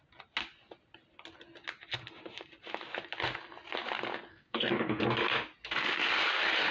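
Large clear plastic bags of glass seed beads being handled: crinkling plastic and the beads shifting inside, with small scattered clicks, a sharp tap about half a second in, and denser crinkling over the last few seconds.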